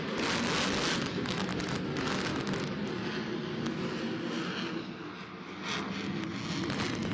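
Twin-engine Sukhoi Su-35 fighter jet flying a display, a very loud, rough jet noise with a continuous crackle. It eases slightly about five and a half seconds in, then swells again.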